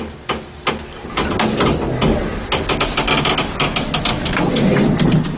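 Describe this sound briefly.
Old elevator clicking.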